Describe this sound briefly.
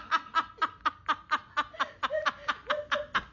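A person laughing in a voice message being played back.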